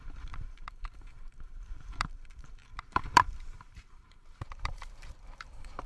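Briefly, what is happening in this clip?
Ski gear clattering and scraping on packed snow, with several sharp knocks, over a steady wind rumble on the microphone and the voices of other skiers in the background.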